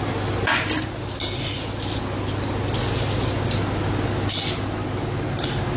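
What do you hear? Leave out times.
Golgappa puris frying in hot oil in a steel wok.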